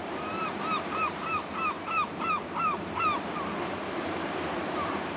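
An animal calling: a run of about nine short calls, each rising then falling in pitch, about three a second for some three seconds, over a steady rushing background.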